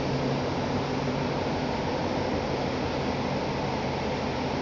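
Inside a Toei Oedo Line linear-motor subway car running through a tunnel: a loud, steady rumble of the train with a low hum under it.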